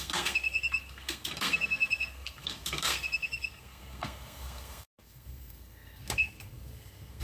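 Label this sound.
pressure washer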